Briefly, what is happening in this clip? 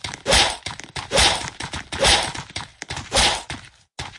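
Horse hooves thudding on the ground.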